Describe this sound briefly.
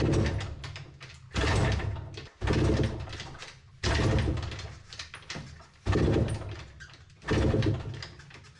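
Yamaha DTR 125 two-stroke single being kick-started over and over.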